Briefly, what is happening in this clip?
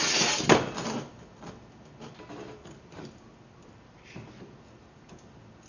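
A steel straight edge handled on a large sheet of steel.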